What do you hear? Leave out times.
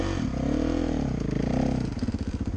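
A few light clatters.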